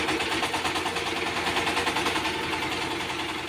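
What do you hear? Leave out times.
Single-cylinder stationary diesel engine of a paddy-husking machine running steadily, fuelled with home-made diesel distilled from burned waste rubber.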